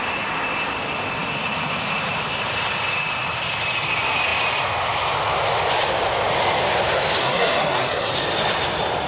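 Boeing 747-400 jet engines on departure: a steady high whine over a rushing engine noise that swells louder about six to eight seconds in.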